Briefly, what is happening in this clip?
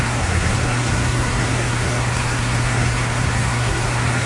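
Steady low hum under an even hiss, with no other sound: a constant background noise floor.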